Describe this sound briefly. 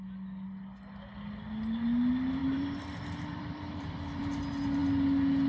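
Diesel shunting locomotive's engine idling.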